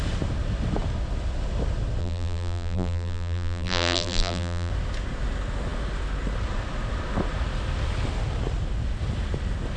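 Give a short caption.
Car driving slowly over unplowed, packed snow: a steady low rumble of engine and tyres.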